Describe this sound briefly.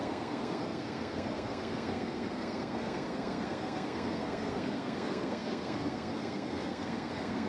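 Small motorboat under way: a steady rush of engine and water noise, with wind on the microphone.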